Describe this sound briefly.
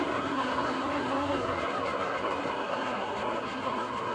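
Sur-Ron X electric dirt bike's motor and chain drive whining while riding.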